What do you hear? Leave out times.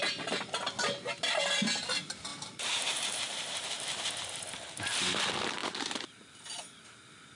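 Metal camping cookware clinking and clattering.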